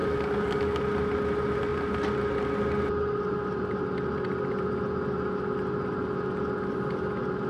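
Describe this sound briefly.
Metal lathe running steadily, a continuous machine hum with a steady whine.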